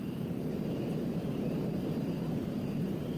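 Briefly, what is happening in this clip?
Distant thunder rolling.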